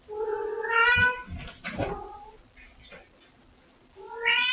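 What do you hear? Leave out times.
Domestic cat meowing several times.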